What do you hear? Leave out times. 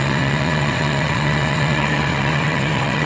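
Steady mains hum with an even hiss from running electrical equipment, unchanging throughout.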